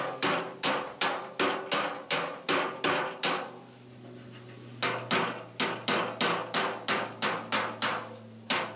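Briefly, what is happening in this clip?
Body hammer striking a dented Camaro front fender against a dolly held behind it, knocking out a crease.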